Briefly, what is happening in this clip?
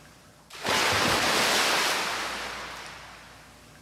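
Ocean waves breaking on a shore.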